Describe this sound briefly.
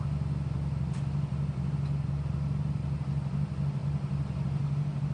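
Diesel engine of a Nishitetsu city bus idling while the bus stands still, heard from inside the cabin as a steady low drone.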